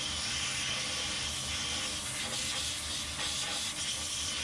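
Compressed-air blow gun blasting into the lathe chuck and the tapped part: a loud, steady hiss of air, over the low hum of the running lathe.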